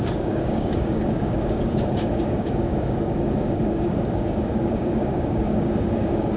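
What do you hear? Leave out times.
Steady low cabin noise inside an Airbus A350-900 airliner in flight: jet engine and airflow noise heard through the fuselage.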